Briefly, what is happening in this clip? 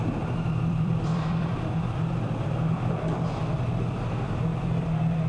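Indoor roller hockey rink ambience: a steady low hum under an even wash of noise, with a few brief clacks.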